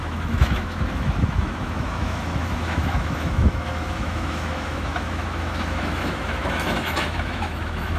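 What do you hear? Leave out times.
JCB 3CX backhoe loader's diesel engine running steadily under load while its front bucket scrapes and pushes loose gravel, with scattered clatters of stones.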